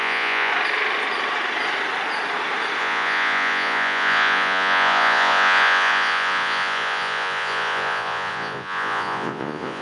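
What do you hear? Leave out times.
WAG-5 electric locomotive approaching from a distance with its train.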